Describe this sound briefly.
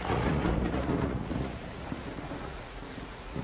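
Thunderstorm.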